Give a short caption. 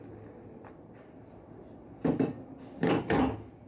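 Hot water poured in a thin stream from a gooseneck kettle into a paper cup of instant coffee powder.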